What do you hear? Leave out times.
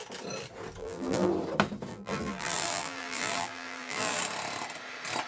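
Scraping, rubbing and sharp knocks of hand work on the sewer pipe and soil in a floor hole.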